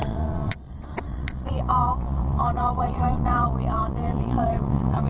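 Car cabin rumble from the engine and road, running steadily, with women's voices and laughter over it.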